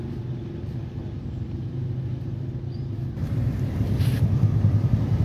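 A motorcycle engine running steadily nearby, a low hum that grows louder through the second half.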